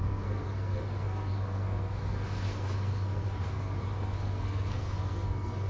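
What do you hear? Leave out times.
Steady low engine hum with a faint, steady high whine above it, even throughout.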